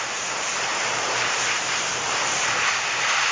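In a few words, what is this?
airbrush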